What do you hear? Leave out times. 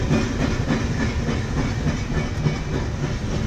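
Steel wheels of a slow train carrying the steam locomotive Nickel Plate Road Berkshire 757, hauled unpowered, clicking over rail joints in a steady rhythm over a low rumble, heard from inside a car driving alongside.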